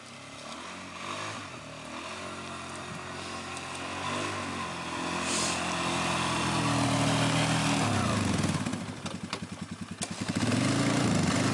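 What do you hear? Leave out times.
Polaris 6x6 ATV engine pulling under load and easing off, three long pushes with its pitch climbing through each and short drops in between.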